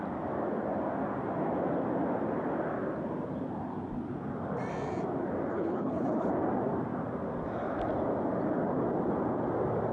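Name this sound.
jet aircraft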